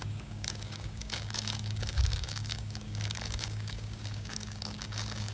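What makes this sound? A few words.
plastic wrapper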